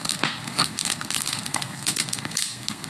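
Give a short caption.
Freshly lit campfire of split-wood kindling crackling as it catches: a quick, irregular run of snaps with a few louder pops.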